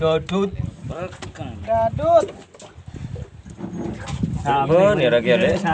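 Men's voices talking and calling out, with one rising-and-falling call about one and a half seconds in and busier talk near the end.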